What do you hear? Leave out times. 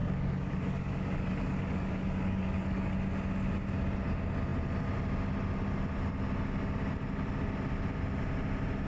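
Engine of the vehicle carrying the camera running steadily on the road, with tyre and road noise.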